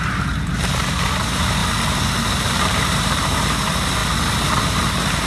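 Hasatsan H 230 vacuum hazelnut harvester running steadily: its engine hums while air is drawn through the hand-held suction hose with a hiss, which dips briefly about half a second in.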